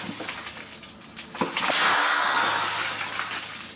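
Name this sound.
shotgun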